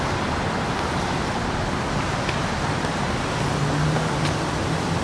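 Street traffic on a wet day: a steady hiss of passing vehicles, with a low engine hum rising and fading about halfway through.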